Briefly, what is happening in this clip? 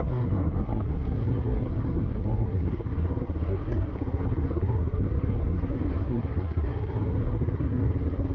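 A vehicle engine running steadily at low trail speed, with small irregular knocks and rattles from driving over rough dirt track.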